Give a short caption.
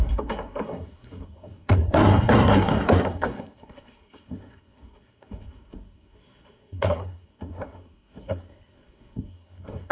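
A plastic wheeled trash cart being handled on concrete: hollow plastic thunks and knocks as it is tipped back onto its wheels and shifted.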